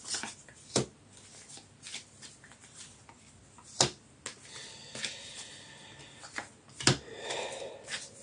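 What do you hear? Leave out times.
Oracle cards being shuffled and handled.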